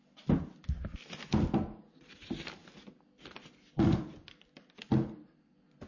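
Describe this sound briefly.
A Peugeot/Citroën HDi diesel starter motor being handled and set down on a paper-covered workbench: a string of knocks and thunks with paper crinkling.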